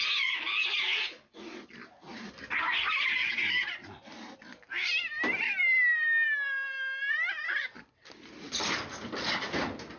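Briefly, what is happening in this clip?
Domestic cats fighting: harsh screeching yowls in bursts.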